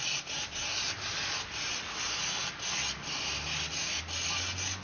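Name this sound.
spray can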